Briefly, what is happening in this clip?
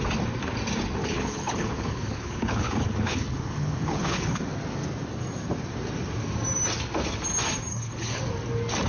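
Automated side-loader garbage truck emptying wheelie bins. The diesel engine runs steadily while the hydraulic arm lifts, tips and sets down the carts.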